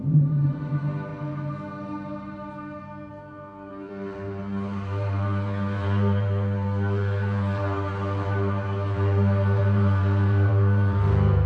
improvisation in a bunker in Latvia - Michele and Patrick improvise at bunker in Latvia
Michele Spanghero and Patrick McGinley play a double bass in an abandoned nuclear missile bunker in eastern Latvia.